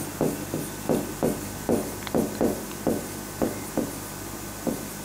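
Marker pen writing capital letters on a whiteboard: a string of about a dozen faint, short taps as each stroke meets the board, roughly two to three a second, thinning out near the end.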